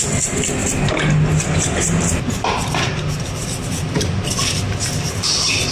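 A toothbrush scrubbing a crab's shell in a basin of water: quick scratchy brushing strokes, with a few sharper knocks of shell.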